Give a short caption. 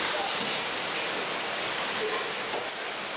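Production-line machinery in a CRT television factory running.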